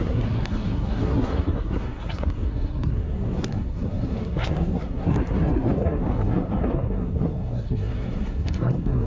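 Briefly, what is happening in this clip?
Wind buffeting the microphone: a steady, loud rumble with constant gusty crackle.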